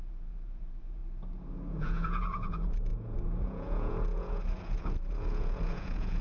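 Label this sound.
car engine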